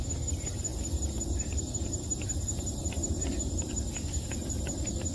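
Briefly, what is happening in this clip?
Insects singing: a steady, high-pitched trill with a fast, even pulse, over a low rumble and a few faint ticks.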